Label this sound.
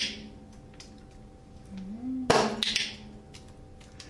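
cymbal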